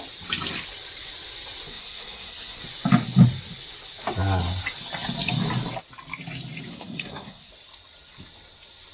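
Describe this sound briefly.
Tap water running into a stainless-steel sink while pots and dishes are washed under it.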